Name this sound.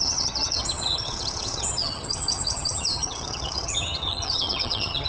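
bird song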